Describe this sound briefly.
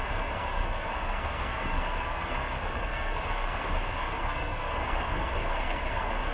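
Passenger train under way, the steady running noise of the carriage and its wheels on the rails heard from inside the car.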